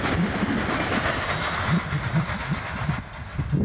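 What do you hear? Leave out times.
Double-stack intermodal freight train rolling past close by: steel wheels clicking over rail joints over a steady rumble and rattle of the cars.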